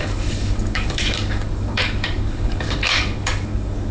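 Tarot cards being handled on a table: a string of short, sharp flicks and slides, the loudest about three seconds in.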